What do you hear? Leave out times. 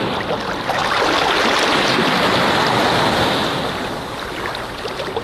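Sea surf.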